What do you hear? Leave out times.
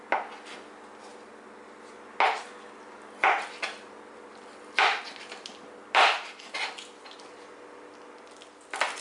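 A meat cleaver chopping raw chicken into bite-sized pieces on a plastic cutting board.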